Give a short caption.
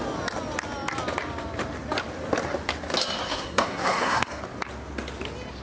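Skateboard wheels rolling on concrete, with repeated sharp clacks of tail pops and landings and the scrape of trucks grinding metal in 50-50 grinds.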